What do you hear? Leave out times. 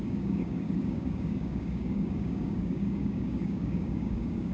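Cabin noise inside a Boeing 777-300ER taxiing: the steady low rumble and hum of its GE90 engines at low power, with a droning tone underneath.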